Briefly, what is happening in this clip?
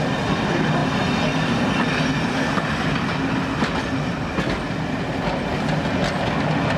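Train of passenger coaches rolling past close by, with wheels clicking over the rail joints.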